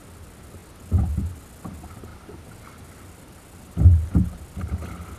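Rough sea around a plastic fishing kayak: two heavy low thuds about three seconds apart over steady wind and water noise.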